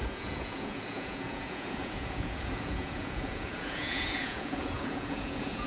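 Narrow-gauge Beyer Peacock 2-4-0 tank engine No. 10 'G.H. Wood' running slowly with its cylinder drain cocks open. Steam hisses steadily over the rumble of the engine and coaches on the rails.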